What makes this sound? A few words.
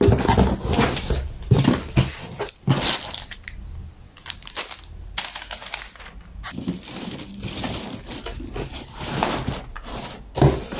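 paper packaging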